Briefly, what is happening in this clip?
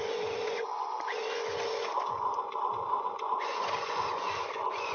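Small electric motor and plastic gearing of a Huina RC dump truck whirring steadily.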